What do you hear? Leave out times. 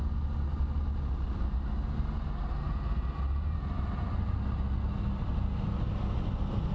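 Excavator engine and hydraulics working under load, heard from inside the operator's cab, the engine pitch shifting as the machine swings and dumps soil.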